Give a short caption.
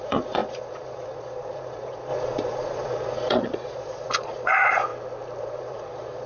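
Aluminium drink cans and a plastic water bottle handled on a desk.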